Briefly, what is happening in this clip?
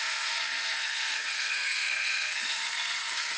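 Fishing reel winding in line under load: a steady gear whir with a fine ratcheting texture.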